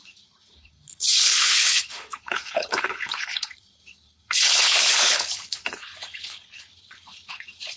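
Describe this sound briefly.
Raw rice being washed by hand in a steel pot of water.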